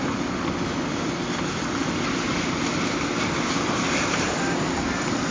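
Steady rushing wind of a severe thunderstorm, buffeting the microphone.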